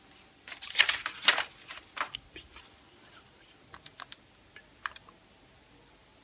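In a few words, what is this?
paper and calculator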